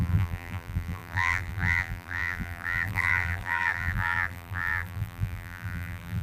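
A crow cawing, about eight short calls in quick succession, roughly two a second, over a low rumble.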